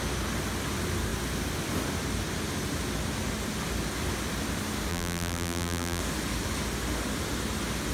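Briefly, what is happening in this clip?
Steady machine and ventilation noise in a pepper packing hall, with conveyor machinery running.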